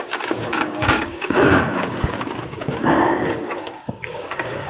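Kittens playing with a headband hung on a scratching post: scattered light taps and rustles, with a louder rustling burst about one and a half seconds in.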